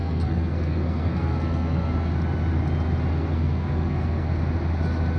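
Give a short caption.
Jet airliner cabin noise in cruise: a steady, loud low hum with an even rush of airflow and engine noise.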